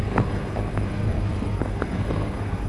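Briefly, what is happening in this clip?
Surface noise of an old 1930s film soundtrack: a steady low hum under hiss, with scattered crackles and pops.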